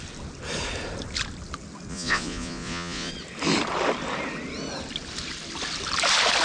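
Water splashing and sloshing, swelling louder near the end, with a few faint high chirps.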